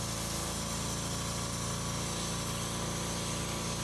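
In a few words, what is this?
plasma cutter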